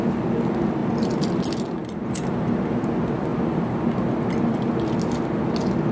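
Keys on a keyring jangling as the lighter clipped to them is held to a corncob pipe to relight it. The clinks come in a cluster about half a second in and twice more later, over a steady low hum.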